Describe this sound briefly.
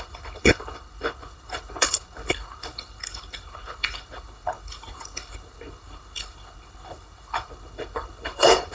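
A person chewing crisp stir-fried asparagus, a long run of small crunches and wet mouth sounds.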